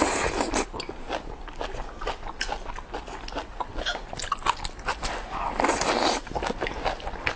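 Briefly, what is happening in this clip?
Mukbang eating sounds.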